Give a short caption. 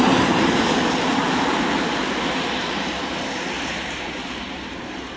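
Mercedes ambulance driving past on blue lights with no siren sounding, its engine and tyre noise fading away and building again as traffic follows.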